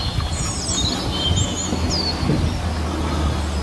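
Songbirds chirping, with a few short high calls and quick whistled glides in the first half or so, over a low steady rumble.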